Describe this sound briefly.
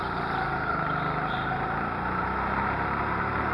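Go-kart motor heard onboard while lapping, its pitch rising and falling with the throttle through the corners.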